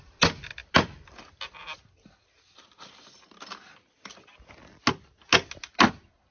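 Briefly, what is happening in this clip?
Claw hammer driving a nail into a wooden plank.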